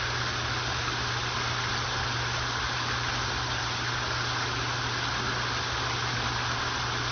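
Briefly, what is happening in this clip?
Steady rushing of water being aerated or fed into a koi holding tub, with a low steady hum underneath.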